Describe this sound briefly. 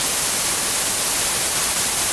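TV static: a steady, even hiss that stays the same throughout, strongest in the high treble.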